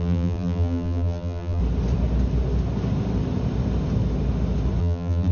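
Steady rumble of a jet airliner's engines and airflow heard inside the cabin from a window seat over the wing, with a constant low hum, as the plane descends on approach to land.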